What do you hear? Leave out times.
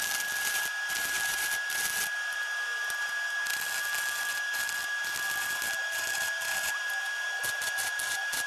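Arc welding on steel bed-frame tubing: an irregular crackling in short runs with brief pauses, with a steady high-pitched tone underneath.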